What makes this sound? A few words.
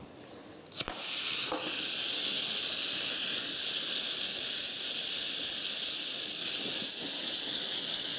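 blowtorch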